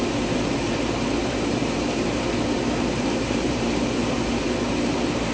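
Steady droning noise that does not change, with no distinct events.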